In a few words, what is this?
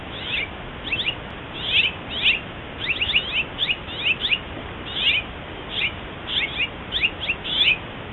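birds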